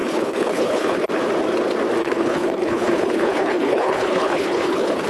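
A 5-inch gauge miniature locomotive running along the track at speed, heard from the train: a steady, loud drone of its drive and wheels on the rails.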